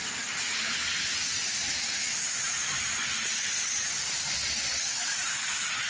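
Steady hiss of rain falling on wet pavement and grass.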